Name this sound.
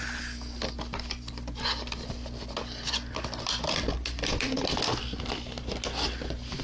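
cardboard box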